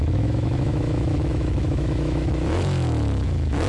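2009 Ducati Monster 696's air-cooled L-twin engine running through an aftermarket Termignoni carbon slip-on exhaust, idling steadily and then blipped twice near the end, the revs rising and falling each time.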